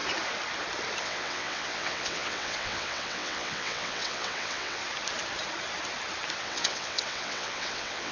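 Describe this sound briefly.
Light rain falling, a faint even hiss with scattered small drop ticks.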